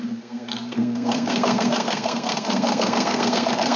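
Necchi BU Nova sewing machine stitching through garment-weight leather: its motor hum starts, and about a second in the needle's rapid, even ticking sets in and runs steadily.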